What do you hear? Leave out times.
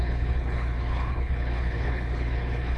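Steady low rumble of a MARTA heavy-rail train car running at speed, heard from inside the car, with a few steady humming tones above the rumble.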